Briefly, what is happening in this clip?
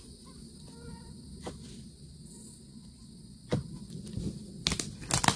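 Mosquitoes whining faintly in short passes near the microphone.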